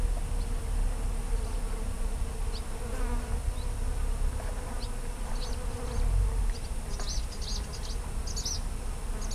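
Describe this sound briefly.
An insect buzzing steadily close to the microphone, its pitch wavering slightly.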